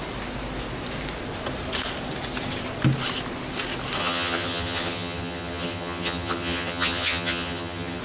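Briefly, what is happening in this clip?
Hands handling a smartphone box and its packaging: scattered small clicks, taps and crinkly rustling of cardboard and plastic wrap.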